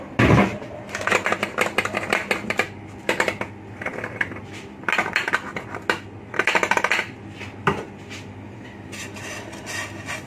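Kitchen clatter of dishes and utensils against glass dessert jars: groups of quick clinks and rattles with a heavier knock about half a second in, and fainter clinks near the end.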